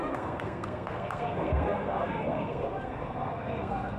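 Voices of people talking and calling across a stadium pitch, with a few sharp clicks in the first second and a half.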